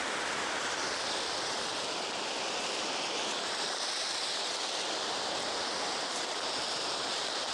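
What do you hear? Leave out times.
Black Sea surf breaking on a sand and shell beach after a storm.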